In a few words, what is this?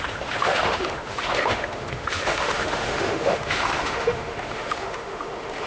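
waves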